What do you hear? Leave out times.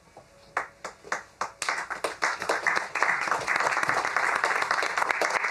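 Audience applause.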